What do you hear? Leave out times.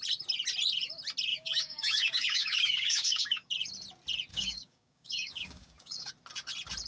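A flock of budgerigars chirping, short high chirps repeated throughout, swelling into dense stretches of chattering several times.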